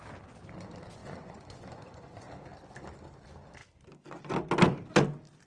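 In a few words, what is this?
suitcase, car door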